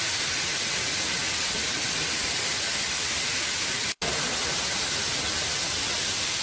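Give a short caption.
Steady rushing of a fast stream cascading over stepped rock, a loud even hiss of water.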